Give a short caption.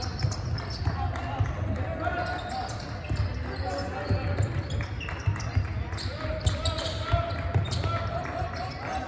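Basketball dribbled on a hardwood gym floor during a game, with sneaker noise and players' and spectators' voices echoing in the large gym.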